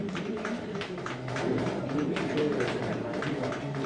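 Writing on a lecture-hall board: a run of short taps and scratches, several a second, as equations are written out.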